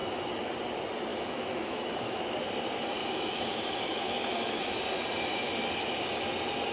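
Intercity passenger coaches rolling slowly past a platform as the train arrives. The sound is a steady rumble with a high squeal held over it.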